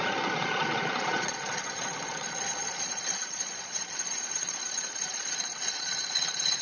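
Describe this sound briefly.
Wood lathe spinning a redwood vase while a long hollowing bar cuts out the inside of its neck: a steady scraping of the cut with a fast, even pulse from the turning work.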